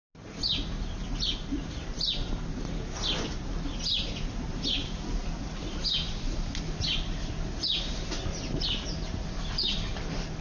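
A bird chirping over and over: short, high, falling notes, roughly one every three-quarters of a second.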